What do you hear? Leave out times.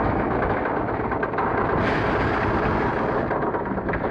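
Muller Martini DS 240 three-knife book trimmer running: a continuous mechanical clatter from its feeder and drive that swells louder several times.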